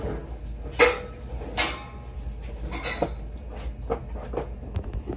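A handful of sharp clinks and clatters of hard objects being handled, the loudest about a second in with a short ringing after it.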